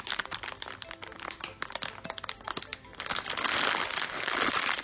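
Clear plastic packaging crinkling as a large slow-rise foam squishy is squeezed through the bag. Light crackling at first, then a louder rush of crinkling about three and a half seconds in as it is squeezed hard.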